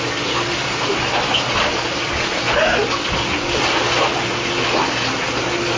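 Water running steadily from a bathtub tap into the tub, with a few brief splashes over it as a head is held down in the water.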